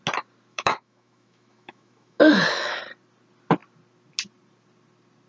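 A few light clicks and taps from lip gloss tubes being handled and opened. About two seconds in comes one short breathy sound from the voice, falling in pitch.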